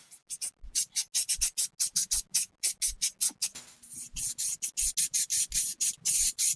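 Aerosol spray-paint can hissing in quick short bursts, about three or four a second, with a few longer hisses as paint is sprayed on in light passes.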